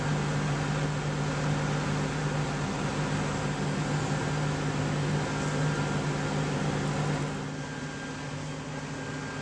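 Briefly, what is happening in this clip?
John Deere 9996 cotton picker running, its engine and fans a steady loud drone with several hum tones.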